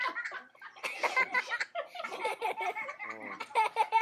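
Young women laughing hard in repeated bursts, stifled by the water held in their mouths.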